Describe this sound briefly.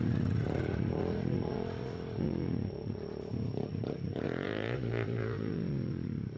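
Small pit bike engine revving, its pitch rising and falling as the rider opens and closes the throttle.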